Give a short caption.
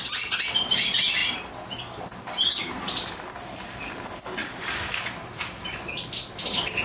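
A flock of Siberian goldfinches chirping and twittering in quick clusters of high calls, with wings fluttering as birds flit about.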